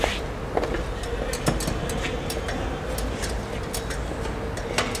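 Footsteps on stone paving: scattered light clicks and taps at uneven intervals, a few of them louder, over a faint steady hum.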